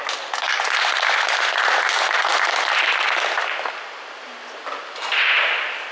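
Audience applauding, a dense patter of hand claps that swells and then dies away after about three and a half seconds, followed near the end by a brief rushing noise.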